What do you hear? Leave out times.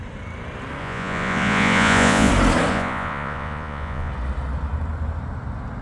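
Car engines driving and accelerating past with rising revs.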